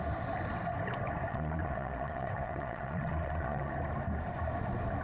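Muffled underwater sound through a camera's waterproof housing: a low, irregular rumble and gurgle of scuba divers' exhaled bubbles over a steady hum with several held tones.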